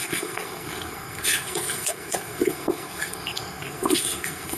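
Young macaques giving a few short, soft calls among scattered sharp clicks and rustles. The loudest sound is a single sharp click about two seconds in.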